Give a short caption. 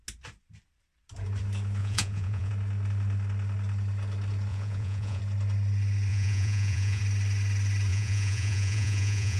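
Small bench drill switched on.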